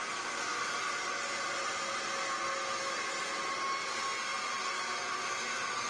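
A grinder grinding metal: a loud, unbroken whine over a hiss, holding steady throughout.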